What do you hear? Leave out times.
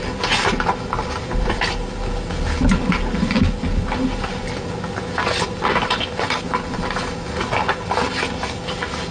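Sheet of paper being folded and creased by hand on a tabletop: intermittent rustles, crackles and scrapes as the fold is lined up and pressed flat, with soft taps. A steady faint hum sits underneath.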